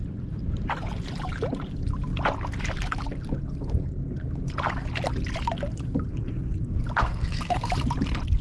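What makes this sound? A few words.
water lapping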